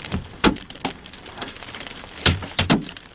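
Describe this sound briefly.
Hailstones about an inch across banging hard on a car's body, heard from inside the car, over a steady hiss of rain. About ten sharp, irregular hits.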